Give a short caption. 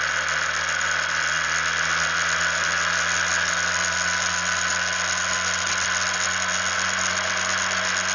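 Honda CBR125R's single-cylinder four-stroke engine running steadily under way, heard from the bike with rushing wind noise on the microphone.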